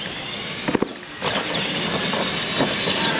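Electric R/C monster trucks accelerating away down a dirt track, their motors whining over a hiss of tyre and gravel noise that grows louder after a couple of sharp knocks about half a second in.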